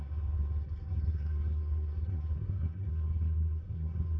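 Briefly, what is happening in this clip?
Diesel freight locomotive air horn sounding three blasts.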